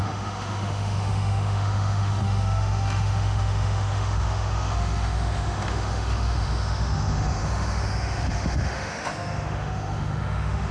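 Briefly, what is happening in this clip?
A steady low engine hum.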